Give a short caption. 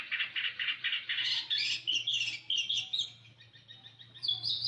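Long-tailed shrike (cendet) singing: a few short harsh notes.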